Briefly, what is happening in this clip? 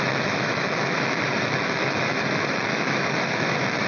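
Radio interference.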